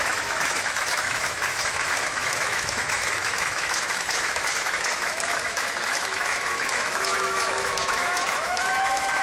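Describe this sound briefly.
Large outdoor crowd applauding steadily, a dense patter of many hands clapping, with voices shouting and calling out over it at several points.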